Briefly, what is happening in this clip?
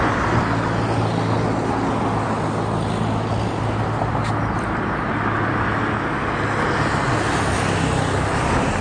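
Loud, steady outdoor rushing noise with a low engine-like hum underneath, which sounds like traffic. The mix changes abruptly a few times.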